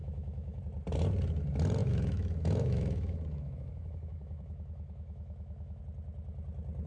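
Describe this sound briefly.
Harley-Davidson Low Rider ST's Milwaukee-Eight 117 V-twin, its stock exhaust baffles and packing removed, starting cold and running loud at a fast idle.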